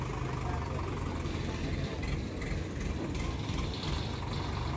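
A heavy machine's engine idling steadily as a low, even hum, with a few faint voices in the background.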